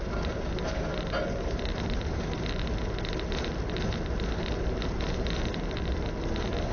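Land Rover driving slowly off-road along a leaf-covered dirt lane: a steady low rumble of the vehicle with a constant crackling over it, as the tyres roll over dry leaves and twigs.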